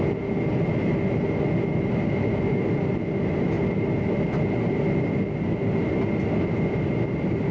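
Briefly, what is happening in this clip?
Steady cabin noise inside a Boeing 777-300ER descending to land: the rush of air and the drone of its GE90-115B turbofan engines, with a steady high whine over a low rumble.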